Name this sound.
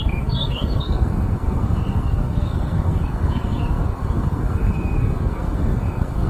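bird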